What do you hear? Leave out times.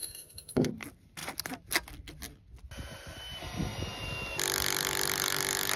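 Metal lag screws clinking and clattering together in the hand.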